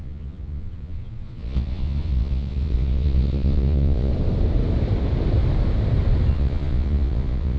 Nantian, Daren Township, Taitung County - Morning seaside
Morning seaside, Bird call, Sound of the waves
28 March 2018, ~08:00